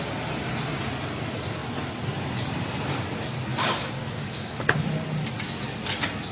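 A few sharp metal clicks of hand tools and parts handled on a Bajaj RE engine, spaced a second or so apart over a steady low background hum.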